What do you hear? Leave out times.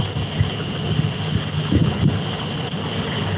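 Scattered light clicks of keys being pressed, irregular and soft, over a faint steady high-pitched hum.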